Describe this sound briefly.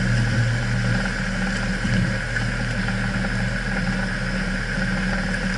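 Off-road SUV engines idling close by with a steady low hum.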